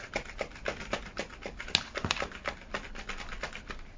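Irregular light clicks and taps of small makeup items being handled and moved about.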